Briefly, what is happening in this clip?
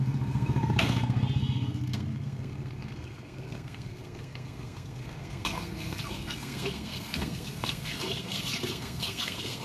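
Metal spatula clanging and scraping against a wok in quick runs of knocks as fried rice is tossed, over a steady low hum.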